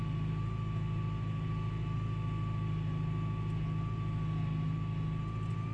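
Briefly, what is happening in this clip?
Tractor diesel engine running steadily under load, pulling a field cultivator through wet, muddy soil, with a steady high whine above the engine note.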